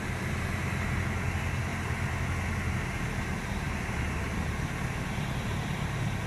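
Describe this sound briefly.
Cessna 172's piston engine and propeller droning steadily, heard inside the cabin through the landing approach.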